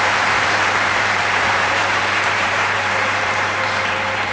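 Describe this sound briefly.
Large audience applauding in a concert hall.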